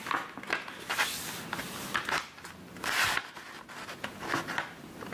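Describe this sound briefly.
A square sheet of origami paper being folded and creased by hand: irregular short rustles and crackles of the paper as it is bent over and pressed flat.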